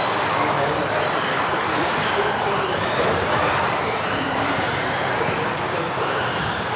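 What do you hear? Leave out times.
Several radio-controlled off-road buggies racing in a sports hall, their electric motors whining up and down in pitch over a steady hiss of tyres.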